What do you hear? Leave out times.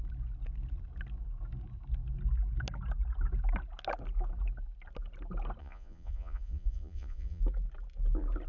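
Water sloshing and gurgling over a steady low rumble, with scattered knocks.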